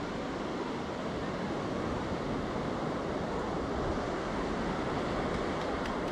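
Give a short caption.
Waves washing onto a sandy beach, a steady rush of surf.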